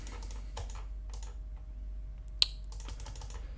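Light, scattered clicks of a computer keyboard and mouse in use, with one sharper click nearly two and a half seconds in.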